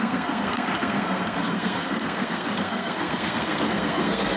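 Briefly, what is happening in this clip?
Wheels of a G scale model train rolling along the track, heard from a car in the train: a steady rumble with scattered clicks at the rail joints.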